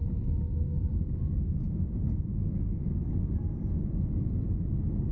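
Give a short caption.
Airbus A320 cabin noise: a loud, steady low rumble of the jet engines and airframe heard from inside the cabin.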